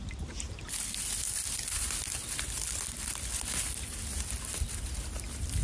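Dry dead fern fronds and stalks rustling and crackling as someone moves through them, many small sharp crackles over a steady low rumble, starting about half a second in.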